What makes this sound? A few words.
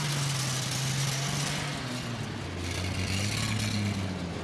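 car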